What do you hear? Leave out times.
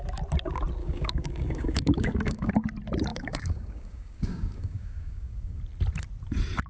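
Muffled underwater handling noise picked up by an action camera in its waterproof housing as a diver struggles with a speared fish on the spear shaft: a low rumble with many sharp clicks and knocks.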